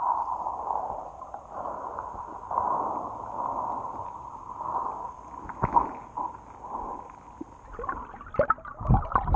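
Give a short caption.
Muffled underwater sound of river water moving around a submerged GoPro Session camera: uneven gurgling and sloshing surges with a few dull low knocks.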